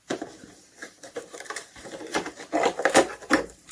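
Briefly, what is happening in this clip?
A small cardboard stirrup box being opened and its packaging handled.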